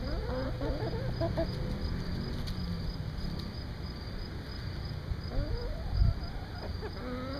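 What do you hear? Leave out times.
Backyard chickens calling in scattered short rising notes as they forage, over a steady, high, pulsing insect chorus.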